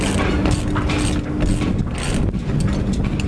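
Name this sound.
ratchet wrench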